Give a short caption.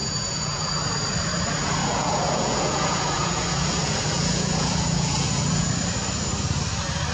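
Steady, shrill insect drone at two high pitches.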